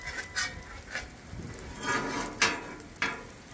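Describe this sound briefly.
Metal spatulas scraping and clinking on a hot flat-top griddle while food sizzles.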